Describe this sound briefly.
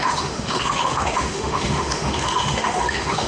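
Homemade DC-motor mini water pump running, its thin jet of water splashing steadily into a bowl of water like a running tap, with a faint steady whine from the small motor.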